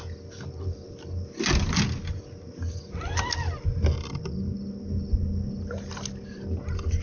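Steady electric whine and hum of a bass boat's trolling motor, with scattered clicks and knocks of rod and tackle being handled on the deck. A louder short noise comes about one and a half seconds in and a brief pitched sound about three and a half seconds in.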